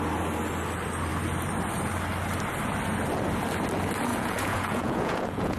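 EMD MP15AC diesel switcher locomotives running as the train approaches. A steady low engine rumble slowly grows louder.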